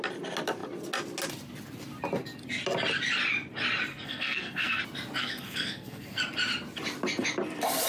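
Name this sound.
drill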